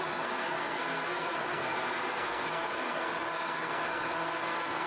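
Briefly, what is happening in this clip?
Milling machine running, its small cutter routing a lengthwise slot in a hardwood sword-handle block: a steady motor hum with a constant cutting hiss.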